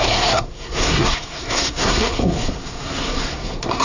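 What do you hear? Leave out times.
Scraping and knocking from work overhead on shed roof timbers.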